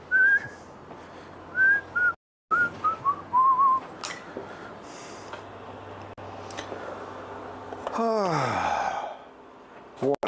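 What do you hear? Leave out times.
A person whistling a loose string of short notes, each sliding upward, with knocks in between.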